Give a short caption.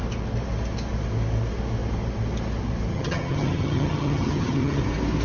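The big-block 454 V8 of a Chevy 454 SS pickup idling steadily, running again after years standing.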